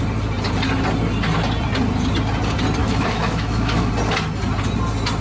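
Diesel engine of a JCB 3DX backhoe loader running steadily, heard from inside the cab, while the backhoe arm works in a trench, with irregular sharp knocks and clacks from the working machine, about eight in all.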